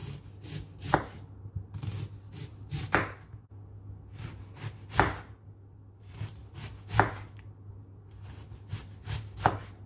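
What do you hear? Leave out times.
Kitchen knife slicing raw vegetables on a wooden cutting board, cutting a red onion into rings.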